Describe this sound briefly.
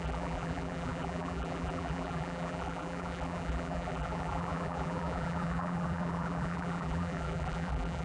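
Steady distant roar heard outdoors at night, with a low hum running under it; the source was never identified, though a jet afterburner is one possibility raised.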